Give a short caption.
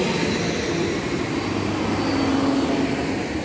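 Regio 2N double-deck electric train passing close by.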